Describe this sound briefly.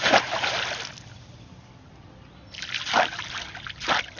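Pond water splashing as a chain-weighted fishing line is thrown in.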